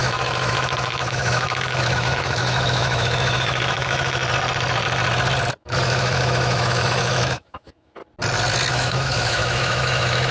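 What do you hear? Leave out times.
Scroll saw running with a No. 5 blade, cutting a ring out of a wooden blank, a steady mechanical hum and rasp. The sound drops out suddenly several times for a moment or two before the saw is heard again.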